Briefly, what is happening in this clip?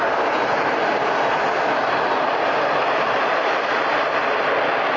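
Kawasaki T-4 jet trainer's twin turbofan engines at takeoff power, loud and steady through the takeoff run.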